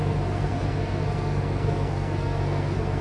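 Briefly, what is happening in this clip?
A ferry's engine running steadily, heard on board: a constant low hum with several steady tones above it.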